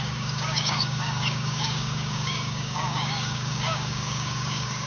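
Greylag geese honking: repeated short calls throughout, over a steady low hum.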